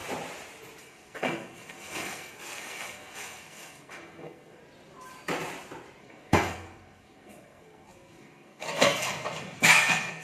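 Kitchen clatter: single sharp knocks of things being set down, then a louder run of dishes and utensils clinking and clattering at the sink near the end.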